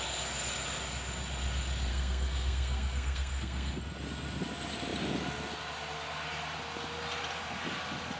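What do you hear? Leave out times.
Diesel-electric freight locomotives, an EMD SD70MAC and an SD70ACe, working under power as they pull a coal train away.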